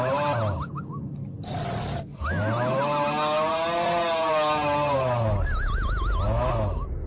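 A horse whinnying several times: high, quavering neighs over a lower voice that rises and falls. The longest call, in the middle, lasts about three seconds.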